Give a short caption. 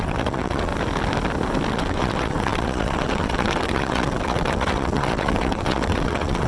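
Steady wind rushing over the microphone, with the low drone of a moving vehicle underneath.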